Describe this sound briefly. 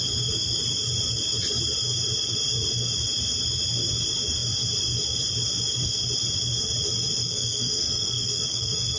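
A faint, steady chorus of crickets, a continuous high-pitched trilling, with a low steady hum underneath.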